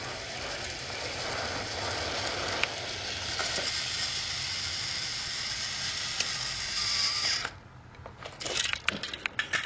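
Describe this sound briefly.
Battery-powered Trackmaster toy train engines (Thomas and Percy) running along plastic track.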